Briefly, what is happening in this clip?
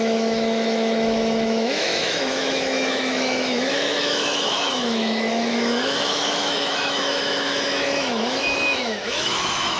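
Handheld electric blower running, blowing water off a car's paint: a steady motor whine over rushing air, its pitch stepping up and down as the speed changes.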